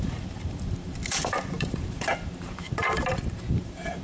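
Kindling being chopped from knotty red oak: several sharp wooden strikes of a blade splitting the wood, about a second apart. The knots make the wood hard to split.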